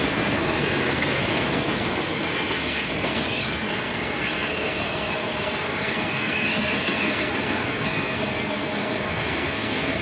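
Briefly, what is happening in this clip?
Fully loaded autorack freight cars rolling past at close range: a steady rumble of steel wheels on rail, with brief high wheel squeals a couple of times.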